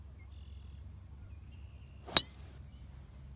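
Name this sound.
golf club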